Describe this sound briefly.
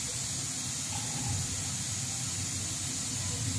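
A steady machine hum with a hiss over it.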